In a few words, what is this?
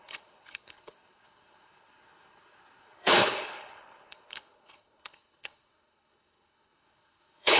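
rifle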